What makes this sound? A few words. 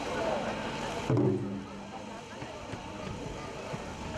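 taiko drum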